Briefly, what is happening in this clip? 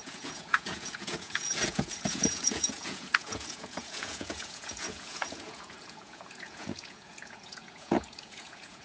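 Footsteps crunching in snow and on snowy wooden steps: irregular crunches and knocks, with a few louder bursts of crunching.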